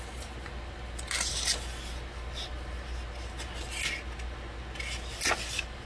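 Hands handling a large picture book held up to the camera: a few short soft rustles and taps from the pages and cover, over a low steady hum of room tone.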